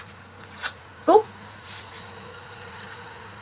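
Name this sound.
tape backing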